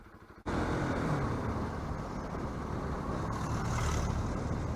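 Bajaj Pulsar RS200 motorcycle riding on a town road: engine running under steady wind and road rush, starting suddenly less than a second in after a short, quieter stretch.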